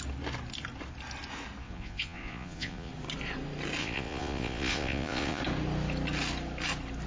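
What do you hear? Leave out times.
Close-up chewing and crunching of rujak buah, crisp raw fruit pieces in spicy palm-sugar sauce, with wet mouth sounds.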